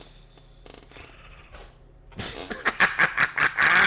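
A man laughing: a low hum of room tone for about two seconds, then a loud burst of rapid, breathy laughter pulses near the end.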